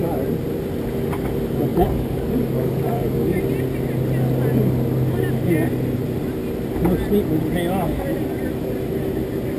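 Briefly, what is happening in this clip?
A motorboat engine running steadily with a low hum, heard over water lapping at a kayak's hull. Brief indistinct voices come and go.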